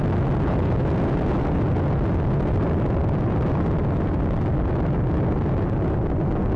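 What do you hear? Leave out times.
Space Shuttle Atlantis's solid rocket boosters and three main engines firing during ascent, a steady deep rocket roar with a rumbling low end.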